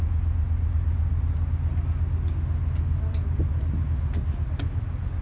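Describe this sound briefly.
Car ferry's engines running with a steady low drone, with faint passenger voices now and then.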